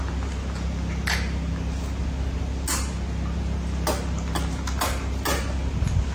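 A few sharp, irregularly spaced clicks or taps, about five in all, over a steady low hum.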